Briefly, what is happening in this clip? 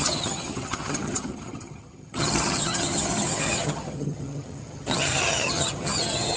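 Electric motors and gearboxes of a child's battery-powered ride-on toy Jeep whining as it drives.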